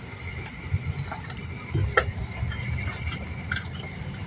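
Scattered small clicks and ticks of hand-worked engine parts and fittings in a car's engine bay, with one sharper click about one and a half seconds in.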